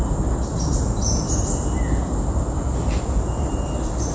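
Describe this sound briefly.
Outdoor background sound: a steady low rumble under a steady high-pitched insect-like tone.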